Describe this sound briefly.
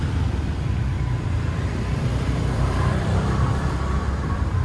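Street traffic: cars and motor scooters running along the road in a steady low rumble.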